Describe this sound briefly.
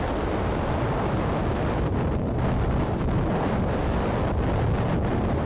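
Strong wind buffeting the microphone: a loud, steady rumbling roar of wind noise.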